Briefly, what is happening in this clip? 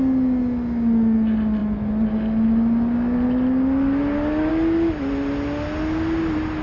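Suzuki GSX-R600 inline-four engine running hard, heard from onboard with wind rushing over the microphone.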